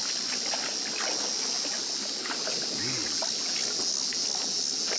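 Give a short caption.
A steady high-pitched insect chorus, with water splashing and trickling and small irregular knocks as hands work a thick mat of pond algae in shallow water.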